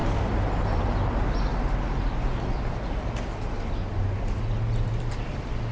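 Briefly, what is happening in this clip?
City street ambience.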